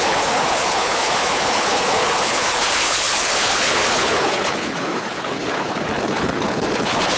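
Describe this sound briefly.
Twin jet engines of an F/A-18 Super Hornet run at full power on the carrier catapult ahead of a launch.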